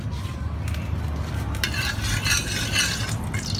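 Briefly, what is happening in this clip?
Cooking oil heating in a large metal wok, beginning to sizzle and crackle as it gets hot.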